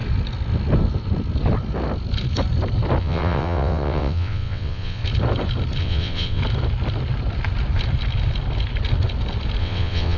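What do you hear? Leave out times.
Wind buffeting the microphone of a riding mountain bike's camera, a steady low rumble, with frequent short knocks and rattles as the bike runs over the rough dirt singletrack.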